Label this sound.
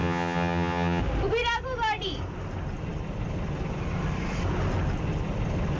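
bus engine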